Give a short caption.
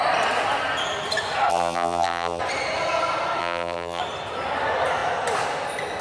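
Badminton rally in a large echoing hall.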